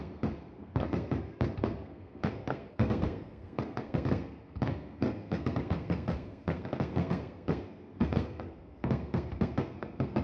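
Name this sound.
fireworks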